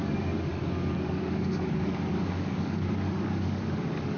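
A steady low rumble of background noise, with a couple of faint clicks.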